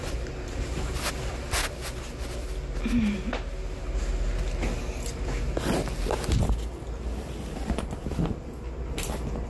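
Handling knocks: one sharp knock about one and a half seconds in and a couple of heavier thumps around seven seconds, over the steady low hum of a room fan.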